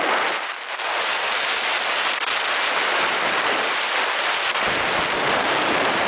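Loud, crackling rush of wind buffeting a camera microphone on the move during an electric unicycle ride. It cuts off suddenly near the end.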